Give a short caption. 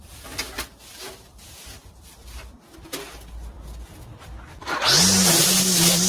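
A leaf rake scratching and dragging through dry cut grass and gravelly dirt in quick, repeated strokes.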